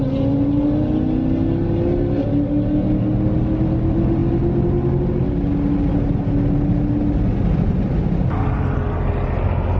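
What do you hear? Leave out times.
Several car engines revving and accelerating as cars pass by, their pitch rising and falling throughout.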